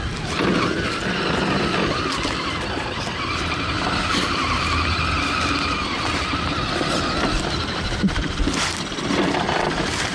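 Element RC Enduro Trail Walker scale RC crawler driving over a dirt trail: its electric motor and drivetrain gears give a steady whine whose pitch wavers slightly with the throttle. One sharp knock stands out a little before the end.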